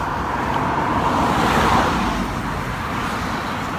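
A car passing on the street, its road noise swelling to a peak about two seconds in, then fading.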